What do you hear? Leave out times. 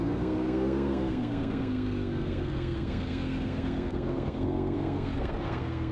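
KTM 1090 Adventure R's V-twin engine, fitted with a Remus exhaust, heard from on board while riding. The revs climb and drop again and again as the throttle opens and closes.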